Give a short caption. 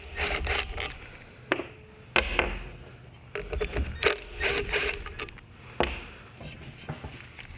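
Hand tools working the housing bolts of a diesel turbocharger on a workbench: bursts of rapid ratchet clicking with metal clinks, knocks and scrapes as the bolts are loosened.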